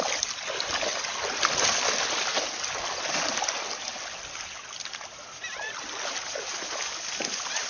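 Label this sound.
water splashing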